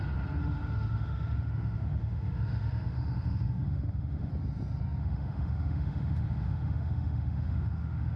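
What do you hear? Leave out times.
Tanks driving past on a dirt arena track: a steady low engine rumble, with a wavering whine and squeal from the running gear and tracks.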